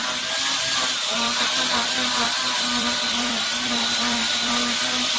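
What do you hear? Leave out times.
Corded electric drill with a spade bit boring into the edge of a wooden door. The motor whines steadily after a couple of short starts, cutting out briefly a few times.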